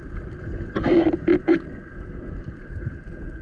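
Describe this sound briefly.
Underwater sound around a freediver's speargun: a steady hum holding a low and a higher tone, broken by scattered knocks and splashy bursts.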